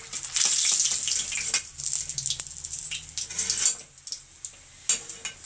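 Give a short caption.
Papad-wrapped paneer rolls sizzling as they deep-fry in hot oil, with occasional clicks of a metal slotted spoon against the kadai.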